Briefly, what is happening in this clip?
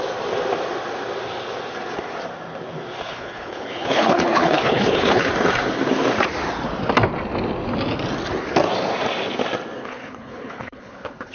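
Skateboard wheels rolling on concrete, swelling as the board picks up speed. Sharp clacks of the board popping and landing come several times.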